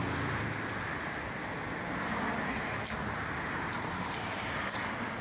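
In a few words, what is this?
traffic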